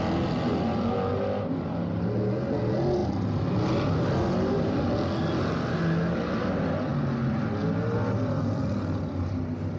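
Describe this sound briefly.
Several winged sprint cars' V8 engines racing around the oval, loud and continuous, overlapping one another. Their pitch keeps rising and falling as the cars accelerate and back off through the laps.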